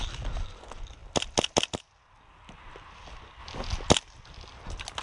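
Airsoft guns firing: a quick run of four sharp cracks about one and a half seconds in, then a single louder crack near the end.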